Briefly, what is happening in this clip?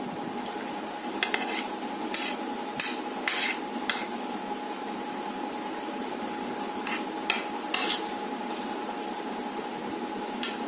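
Metal spoon scraping and clinking against a ceramic plate as food is scooped up, in two spells of short strokes. A steady high hum runs underneath.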